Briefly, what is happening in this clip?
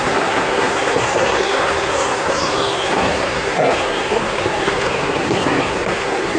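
River water rushing over rocks in a steady, even rush.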